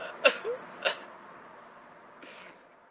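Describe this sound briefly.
A man sobbing: sharp gasping breaths and short whimpering cries.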